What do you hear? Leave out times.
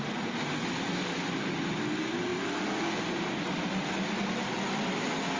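Several demolition derby car engines revving up and down at once, their rising and falling pitches overlapping in a loud, steady din.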